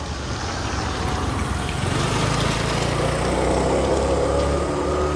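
A motor vehicle's engine going past, growing louder to a peak past the middle and then fading.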